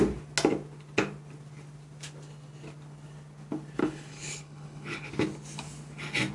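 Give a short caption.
A Mora Companion MG carbon-steel, scandi-ground knife shaving curls off the corner of a pine block.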